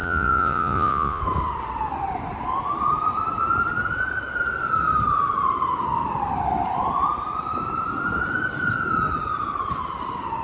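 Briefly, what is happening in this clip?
Emergency vehicle siren in a slow wail.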